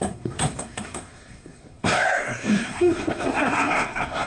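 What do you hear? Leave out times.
Table tennis rally.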